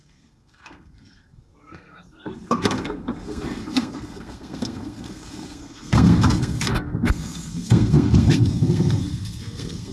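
Knocks, clicks and scraping on an aluminium workboat as a rope is handled over the side, starting after a quiet first couple of seconds, with heavy thumps about six and eight seconds in.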